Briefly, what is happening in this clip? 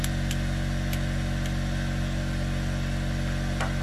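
Plasma cutter arc hissing steadily as it cuts through the nuts on the bulldozer blade's cutting-edge bolts.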